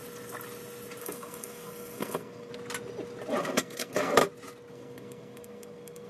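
Kitchen tap running in a steady hiss, shut off about two seconds in, followed by a few sharp knocks and clatters, the loudest two near the middle. A faint steady hum runs underneath.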